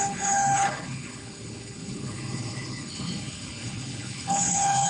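Double-spindle CNC router running, its spindles giving a steady high-pitched whine over a hum and hiss. About a second in the whine falls away, leaving the quieter hum and hiss, and it comes back near the end.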